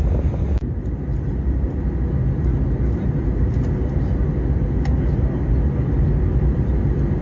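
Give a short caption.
Airbus A320 cabin noise in flight: a steady low rumble of the CFM56 engines and airflow.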